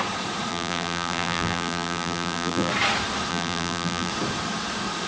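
Steady hiss of steam from an LMS Black 5 steam locomotive standing in steam, with a few brief knocks; the loudest is a low thud near the end.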